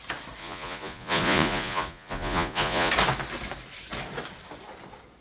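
Rustling and scraping as a white protective wrap is pulled off a computer monitor panel and the panel is lifted out of its box, in two main bursts, then fading away.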